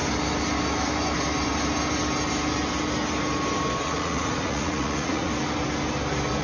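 Centerless grinding machine running, a steady hum under an even whir of machine noise.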